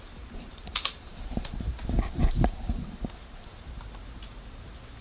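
Computer keyboard keystrokes, with one sharp key press about a second in as the typed search is entered, then scattered lighter clicks. A few low, muffled sounds come around the middle.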